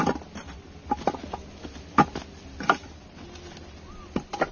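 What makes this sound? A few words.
pot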